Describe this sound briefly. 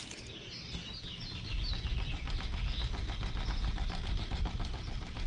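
Small birds chirping in short, quickly repeated calls.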